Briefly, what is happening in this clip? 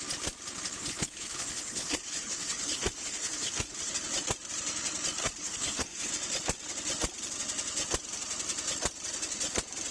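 1920s Ideal Model R hit-and-miss engine, built by the Olds (REO) company, running on buzz-coil ignition. It gives a fast, steady run of sharp firing beats over a high hiss.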